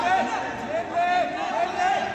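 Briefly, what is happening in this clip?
Many overlapping voices talking and calling out in a large, echoing sports hall.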